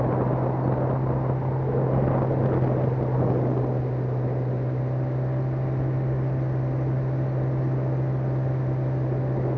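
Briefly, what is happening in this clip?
Small outboard motor running at a steady speed, pushing an inflatable boat along.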